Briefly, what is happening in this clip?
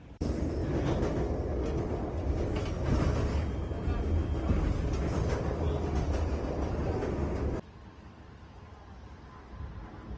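A rapid-transit train running on the track, heard from inside the passenger car.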